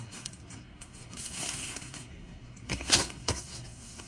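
Plastic packaging of a Pinlock fog-resistant insert crinkling and rustling as it is cut open with scissors and the contents are pulled out, with a few sharp clicks about three seconds in.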